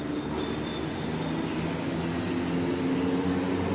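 An engine running with a steady, multi-toned hum that slowly grows louder.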